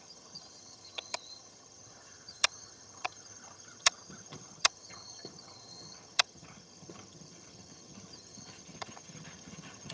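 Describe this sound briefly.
Outdoor ambience.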